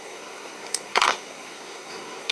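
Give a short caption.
A few faint scattered clicks.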